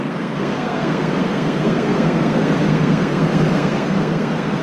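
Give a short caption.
Sea surf washing against the rocks below the cliff.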